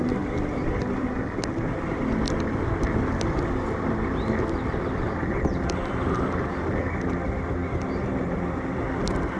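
Axial Ryft 1/10-scale electric RC rock bouncer driving on sand, heard from its onboard camera: a continuous rough rumble of motor and drivetrain noise with a few sharp clicks.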